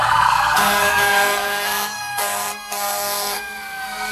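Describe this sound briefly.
Several fire truck sirens sounding at once and overlapping: slow wails rising and falling in pitch, with fast yelping sweeps mixed in.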